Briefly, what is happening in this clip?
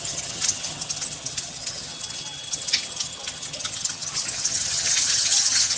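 Batter-coated Bombay duck (loitta) fish fillets frying in hot oil in a pan.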